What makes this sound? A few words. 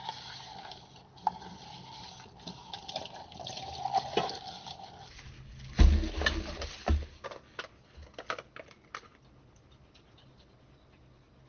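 sink tap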